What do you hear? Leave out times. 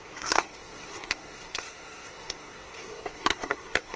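A small dog chewing a plastic bottle: irregular crackles and clicks of the plastic over a steady hiss and faint hum.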